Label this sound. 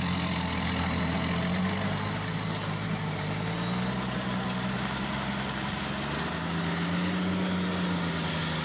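truck engine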